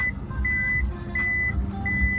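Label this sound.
car warning beeper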